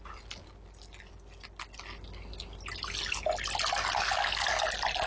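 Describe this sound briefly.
Hot ham juices pouring from a plastic oven bag into a bowl. First come faint drips and small clicks.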